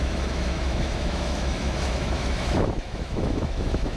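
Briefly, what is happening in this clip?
LeeBoy 8515B asphalt paver's diesel engine running steadily close by, buffeted by heavy wind rumble on the microphone, with a few knocks and clanks from work at the paver.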